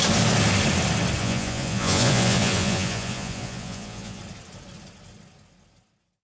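An engine idling, then revved twice, about a second and about two seconds in, the sound dying away to silence near the end.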